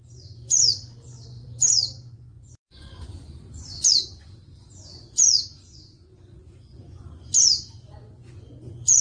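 Female white-eye (pleci) calling: six short, high-pitched call notes, each sliding sharply downward, spaced about one to two seconds apart. It is the female's call used to provoke male white-eyes into answering and singing.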